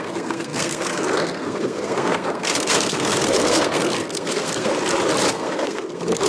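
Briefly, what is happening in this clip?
Empty plastic bottles crackling and clattering as they are scooped up by hand from a heap and stuffed into a sack: a dense, continuous rattle full of sharp clicks.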